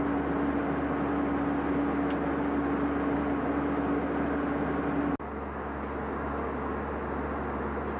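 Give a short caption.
Steady in-cabin noise of an Airbus A320 in cruise, the rush of airflow and the hum of its CFM56-5A engines.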